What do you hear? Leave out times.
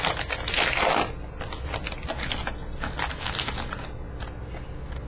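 Foil wrapper of a Panini Prizm baseball card pack being torn open and crinkled by hand.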